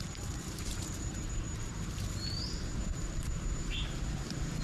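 Outdoor background with a low steady rumble, a thin high steady insect whine, and a couple of short rising bird chirps, about halfway through and near the end.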